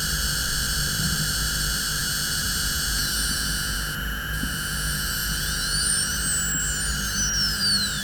sound of two laptop power supplies (recorded with two superlux cardioid microphones, each touching the unit, gain cranked up.